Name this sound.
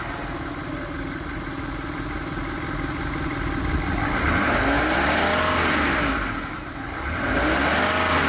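truck engine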